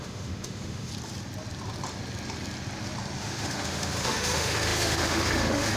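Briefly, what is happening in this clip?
A motor vehicle's engine running.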